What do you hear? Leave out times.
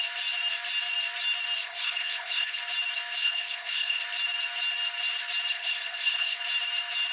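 Hydraulic forging press running, a faint steady machine whine, while its flat dies draw out a hot steel billet.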